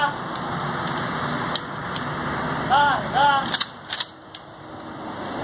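Police vehicle sirens giving short rising-and-falling chirps: one just after the start, then a pair half a second apart about two and a half seconds in, over steady engine noise. A few sharp cracks come about three and a half seconds in.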